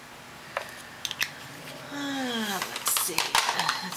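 A few light taps, then a short vocal hum that falls in pitch about two seconds in. Near the end comes a quick run of small clinks and taps as a paintbrush works in a water jar and among paint pots.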